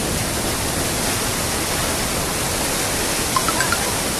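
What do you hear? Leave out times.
Floodwater rushing over an overflowing weir in a steady torrent.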